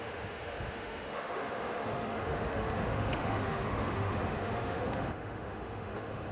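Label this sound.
oil pouring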